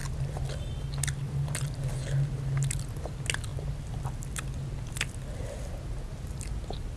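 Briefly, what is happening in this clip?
Close-miked chewing of a mouthful of fried rice.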